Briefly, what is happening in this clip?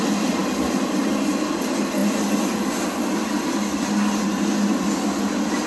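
CSX freight train coming through a grade crossing.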